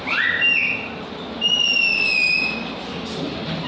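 High whistles: a short rising whistle about a third of a second in, then one long, slightly falling whistle lasting about a second, with more whistled notes starting near the end.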